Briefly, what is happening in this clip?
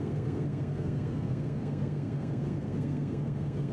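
Cabin drone of an ATR 42-600 turboprop heard from a seat beside the propeller: a steady low hum from the propeller, with engine and airflow noise beneath it, unchanging while the plane descends through cloud on approach.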